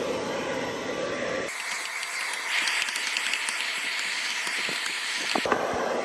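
Handheld stick vacuum with a brush nozzle running, sucking plastic drilling shavings out of a plastic enclosure. Scattered small clicks come through as the shavings are drawn in. The sound starts suddenly, changes tone about one and a half seconds in, and cuts off near the end.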